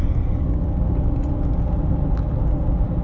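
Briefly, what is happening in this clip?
A car driving along a road, heard from inside the cabin: a steady drone of engine and road noise, with a few light clicks now and then.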